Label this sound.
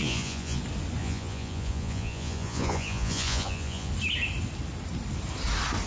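bird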